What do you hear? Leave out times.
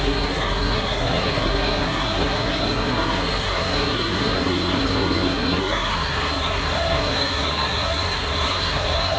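John Deere crawler dozer's diesel engine running steadily under hydraulic load as the tile plow is raised and lowered, with a few held tones that step up and down in pitch as the hydraulic levers are worked.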